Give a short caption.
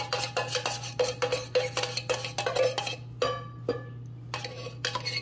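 Wire whisk clinking and scraping against a glass mixing bowl as egg and coconut-milk batter is beaten.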